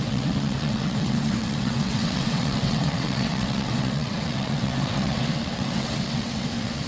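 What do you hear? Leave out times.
New Holland CR9.90 combine harvester working in standing wheat: its engine and threshing machinery run steadily as one dense, continuous drone.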